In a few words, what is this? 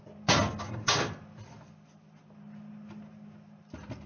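welder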